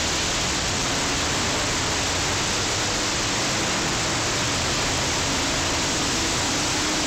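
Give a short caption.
Racing motorcycles running at speed on the circuit: a loud, even roar of noise with faint engine notes gliding up and down beneath it.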